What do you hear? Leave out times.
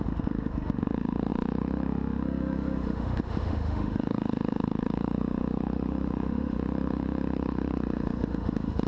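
1986 Honda 125cc dirt bike engine running steadily.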